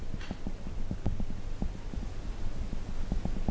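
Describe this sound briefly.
Spirit box sweeping through radio stations: loud choppy static with irregular clicks.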